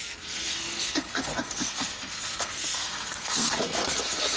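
Light rustling and a scattering of soft clicks as a diamond painting canvas with its clear plastic cover film is handled and rolled up by hand.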